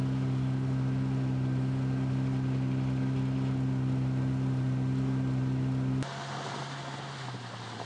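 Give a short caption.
Outboard motor of a small fishing boat running at steady cruising speed, an even low drone.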